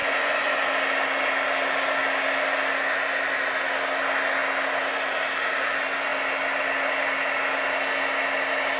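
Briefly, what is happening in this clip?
Handheld heat gun running steadily.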